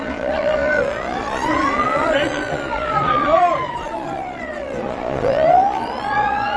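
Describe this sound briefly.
Several police sirens wailing at once, each slowly sweeping up and down in pitch and overlapping one another, over the chatter and shouting of a large street crowd.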